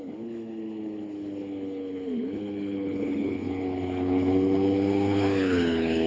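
2010 Yamaha YZF-R1's crossplane inline-four through a TOCE aftermarket exhaust, approaching and growing steadily louder, with two brief dips in engine pitch. It passes through the corner about five and a half seconds in, the pitch dropping as it goes by.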